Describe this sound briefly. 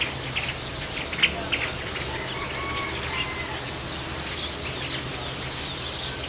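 Dawn chorus of many birds chirping and whistling, short overlapping calls throughout.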